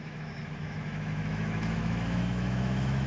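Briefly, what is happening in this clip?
Car engine heard from inside the cabin while driving on a wet road, its pitch rising and falling as the car speeds up and slows, over a steady hiss of tyres on the wet road.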